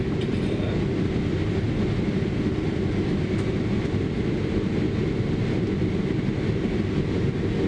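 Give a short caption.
Boeing 777-300ER cabin noise on final approach, heard from a window seat beside the wing: the GE90 turbofan engines and the airflow make a steady, loud rumble with a constant hum.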